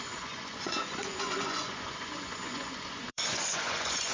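A metal lid lifted off a steaming karahi, with a single clink about a second in; after a sudden cut, papaya curry simmering and bubbling in the pan, louder and hissier.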